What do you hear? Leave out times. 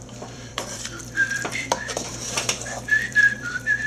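Wooden spoon clacking and scraping against a metal pot while mushrooms and onions in a thick sauce are spooned over a roast, an irregular string of knocks and scrapes.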